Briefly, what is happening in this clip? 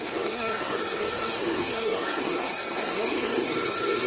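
CNC router with a DeWalt router as its spindle, running steadily with its vacuum dust extraction while it mills a carbon fiber sheet: a constant motor whine over a steady rush of suction.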